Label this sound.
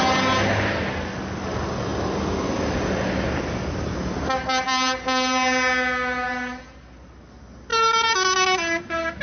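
siren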